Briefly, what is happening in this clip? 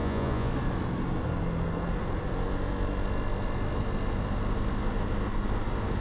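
Motorcycle engine running under way at low city speed.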